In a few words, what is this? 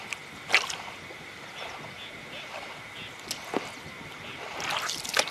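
water splash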